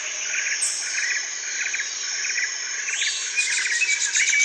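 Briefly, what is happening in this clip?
Birds chirping over a dense, rhythmic insect chorus.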